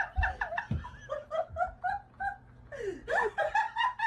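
A person laughing hard in quick, high-pitched repeated syllables. The laughter breaks off briefly past the middle and starts again louder.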